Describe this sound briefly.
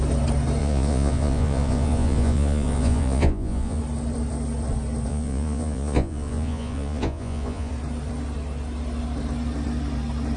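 Heavy diesel engine of earthmoving machinery running steadily.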